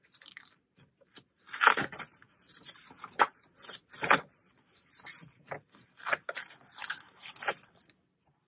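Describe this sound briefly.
Paper pages of a ring-bound planner being turned and flipped by hand.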